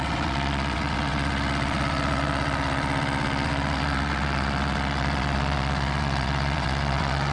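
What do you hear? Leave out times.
White 9564 truck's Detroit Diesel engine running steadily at low speed while the truck manoeuvres slowly.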